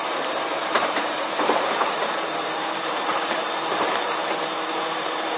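Truck-mounted ladder lift running its platform up the extended boom: a steady mechanical whir, with scattered clicks and rattles as the carriage runs along the ladder rails.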